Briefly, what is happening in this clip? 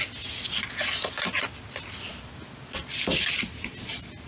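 Cardstock being folded along its score lines and creased with a bone folder: paper rustling and scraping, with scattered irregular clicks and taps.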